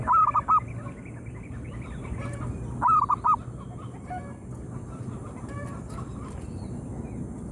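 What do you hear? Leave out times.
Zebra dove (perkutut) cooing.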